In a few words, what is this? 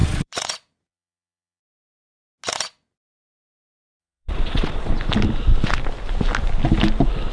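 footsteps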